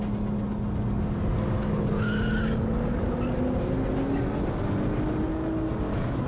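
Car engine pulling under load, its pitch rising slowly and steadily, then dropping near the end as it comes off the throttle. A brief high squeal comes about two seconds in.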